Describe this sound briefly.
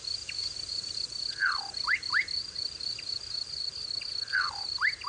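Natural savanna ambience: a steady, high, finely pulsed insect trill throughout.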